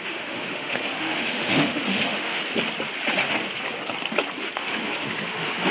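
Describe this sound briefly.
Kayak paddling: paddle blades splashing and water sloshing around the hull in a steady wash of water noise, with small sharp splashes and knocks throughout.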